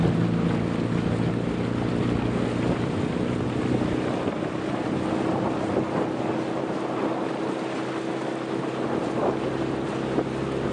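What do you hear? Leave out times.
Motor launch's engine running steadily under way, with water rushing past the hull and wind buffeting the microphone.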